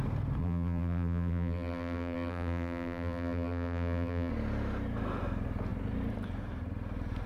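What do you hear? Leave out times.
Motorcycle engine running steadily at road speed.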